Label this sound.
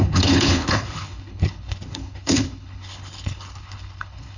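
sewing machine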